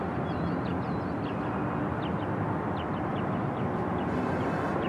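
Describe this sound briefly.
Steady background ambience hum with short, faint bird calls scattered through it.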